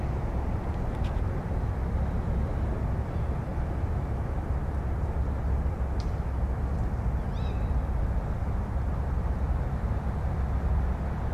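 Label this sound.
owl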